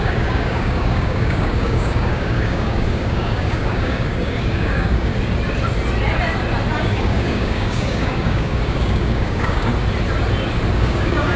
Gongguan - Street corner
Street corner, In front of the Restaurant, Sony PCM D50 + Soundman OKM II